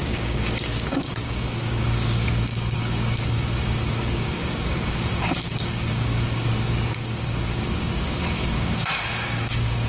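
Scattered light metallic clicks and clinks of bolts and tools as the new timing belt idler pulley's two mounting bolts are fitted by hand, one sharper click about nine seconds in, over a steady low hum.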